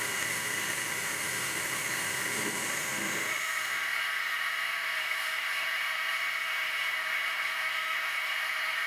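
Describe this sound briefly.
Sieg SX2P mini-mill running with a 9 mm end mill cutting a channel into a metal block, a steady motor and spindle whine.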